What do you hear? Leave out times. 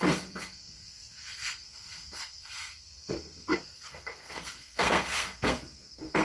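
Irregular knocks, clunks and rattles of objects being handled and set down.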